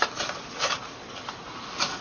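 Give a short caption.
Cardstock rustling and crinkling as hands fold and press the paper pieces together, with scattered short clicks.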